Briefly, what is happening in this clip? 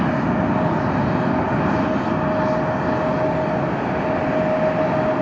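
Airliner jet engines at takeoff thrust during a Boeing 787-9's takeoff roll and lift-off.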